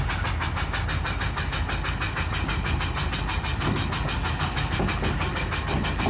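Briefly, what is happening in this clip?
Steam traction engine working hard under load while pulling a weight-transfer sled.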